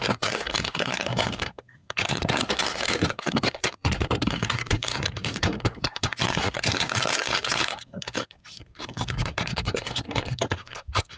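Paper blind bag and folded paper crinkling and rustling as it is handled and unfolded, in dense crackles that thin out to scattered ones about two-thirds of the way through.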